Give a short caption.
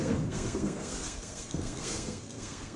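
Plastic sit-on-top kayak hull grinding and scraping over beach pebbles as it is pushed down into the sea, in several loud rough spells.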